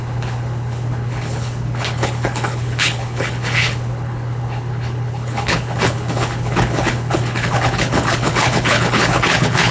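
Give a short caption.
Chihuahua scratching and pawing at the fabric, mesh and rubber-banded zippers of a closed pet stroller, trying to get out: bursts of rapid scratchy clicks with short pauses between them, over a steady low hum.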